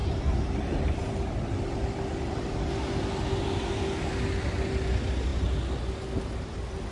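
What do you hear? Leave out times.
City bus approaching along the street and passing close by.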